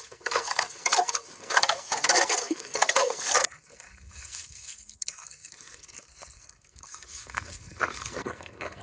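Hand ice auger pumped up and down in a freshly drilled hole in lake ice, churning and sloshing slush and ice water in loud, rough bursts that stop suddenly about three and a half seconds in. Quieter scraping follows as the loose ice is scooped out with a slotted spoon, and near the end a dog laps water from the hole.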